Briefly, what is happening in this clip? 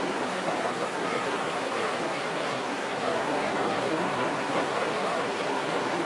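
Sea of Japan surf washing onto a sandy beach: a steady, unbroken rush of breaking waves that swells a little now and then.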